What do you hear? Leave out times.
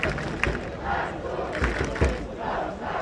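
Speedway crowd chanting and shouting together.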